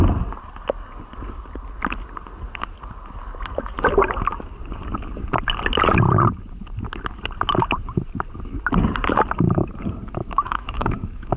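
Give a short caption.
Water gurgling and sloshing in irregular swells, with many scattered sharp clicks.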